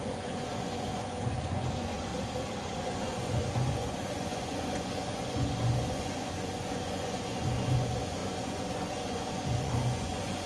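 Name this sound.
spray gun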